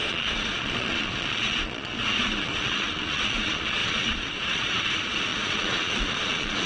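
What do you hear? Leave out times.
Yamaha jet ski engine running at speed, with a steady hiss of wind and water spray rushing past.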